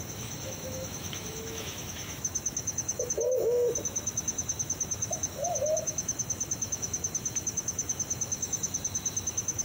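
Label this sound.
pigeon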